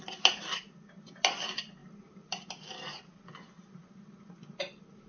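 Light clatters and scrapes of fingers and cut mango pieces against a plate, a handful of separate short knocks spread over several seconds, over a faint steady low hum.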